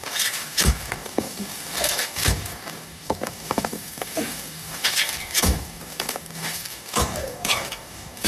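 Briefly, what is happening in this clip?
Short-handled spade chopping into soil and a clump of bamboo roots: repeated sharp strikes at uneven intervals.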